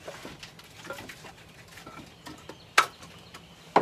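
Split firewood pieces knocking against each other as they are laid onto a woodpile: light wooden clicks, then two sharp knocks about a second apart near the end.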